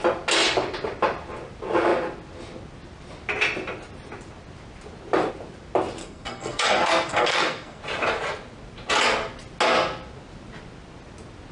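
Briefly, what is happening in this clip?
A steel wrench clinking and clicking against hydraulic hose fittings on a tractor frame.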